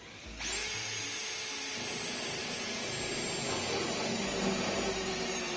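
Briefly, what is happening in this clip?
Cordless drill cutting out a spot weld in the steel floor pan with a spot weld drill bit.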